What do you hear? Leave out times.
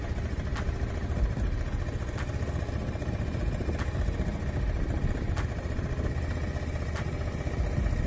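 Motorcycle engine running steadily while riding at low speed, mostly a low rumble.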